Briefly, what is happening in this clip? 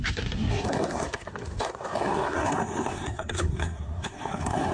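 Skateboard wheels rolling on concrete, with sharp clacks of boards popping and landing and trucks scraping on a metal rail and ramp coping. The sound changes abruptly several times as short clips are cut together.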